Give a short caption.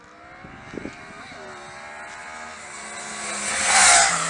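2010 Yamaha R1's crossplane inline-four with stock exhaust accelerating hard toward the listener, its pitch climbing and dropping back through gear changes.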